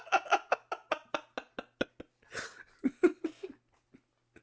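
Two men laughing hard: a quick run of short 'ha-ha' pulses for about two seconds that tails off into a few fainter laughs and breaths, then a brief lull near the end.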